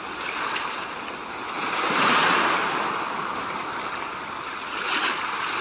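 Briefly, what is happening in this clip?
Small, gentle sea waves breaking and washing up a sandy beach.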